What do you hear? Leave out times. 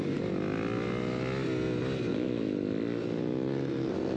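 Motorcycle engines on the move, the nearest one's note repeatedly rising and falling as it accelerates, shifts and eases off, with other bikes running alongside and wind rushing past.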